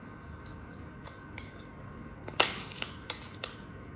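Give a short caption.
Irregular sharp clicks and light knocks, a dozen or so, from small hard objects being handled.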